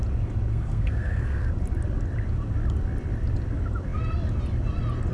Sydney Olympic Park, NSW, Australia - By the pier
I came here with Environmental Scientist/Mosquito Specialist/Sound Artist Cameron Webb (aka Seaworthy) who normally works in this area who . And we did a little recording :)
Recorded with a pair of Usi's (Primo EM172's) into an Olmypus LS-5.